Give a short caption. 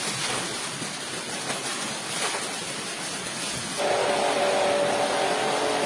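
Several wet squeegee strokes scraping across a soaked rug.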